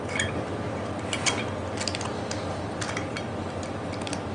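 Scattered light clicks and taps of small metal valve parts being handled and fitted together on a desk: a thermostatic radiator valve's controller and body. Under it is a steady low room hum.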